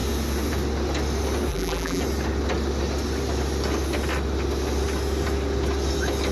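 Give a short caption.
Steady construction-site background noise: a low rumble with hiss and a few faint knocks.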